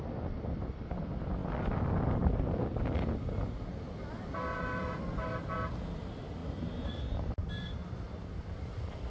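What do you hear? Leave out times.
Steady road and engine noise from a truck driving on the highway.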